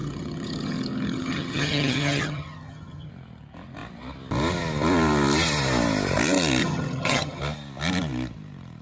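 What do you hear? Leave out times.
Dirt bike engine being ridden hard around a supercross track, its revs rising and falling again and again as the throttle is opened and shut through the jumps.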